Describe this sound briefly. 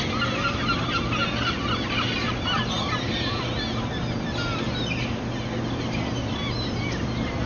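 A flock of gulls calling.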